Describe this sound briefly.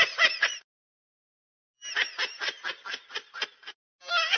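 People laughing in several separate bouts of quick, rhythmic bursts, broken by short silences.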